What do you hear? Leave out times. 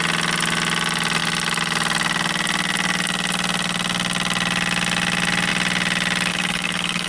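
Jensen 60 model steam engine running steadily with a mechanical hum.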